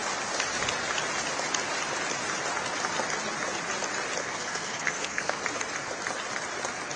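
An audience applauding: many hands clapping at once in a dense, steady stream of claps, easing slightly near the end.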